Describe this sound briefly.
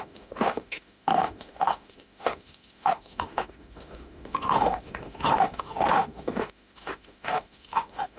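Lumps of chalk being bitten and chewed: a run of sharp, dry crunches at an uneven pace.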